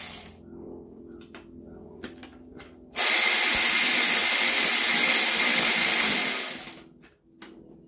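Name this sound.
ratchet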